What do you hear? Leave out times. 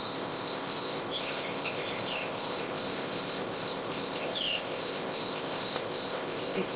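Insects chirring in a steady high buzz.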